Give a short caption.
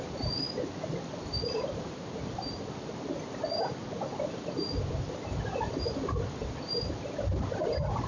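Shallow river water faintly gurgling and lapping over rock.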